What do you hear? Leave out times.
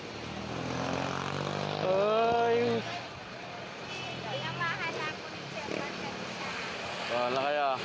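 Busy street traffic running steadily.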